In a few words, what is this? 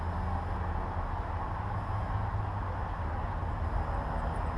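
background rumble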